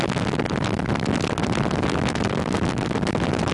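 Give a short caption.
Steady rushing wind and road noise of a moving car, picked up by a phone from inside the car.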